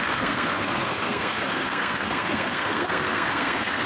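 Water falling in thin streams from above into a shallow pool, splashing steadily.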